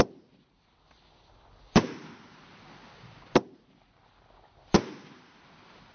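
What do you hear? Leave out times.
Cutting Edge Fireworks 'Patriotism' multi-shot cake firing.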